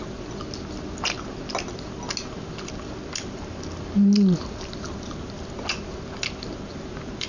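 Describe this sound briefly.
A person chewing food close to the microphone, with scattered small wet mouth clicks and smacks.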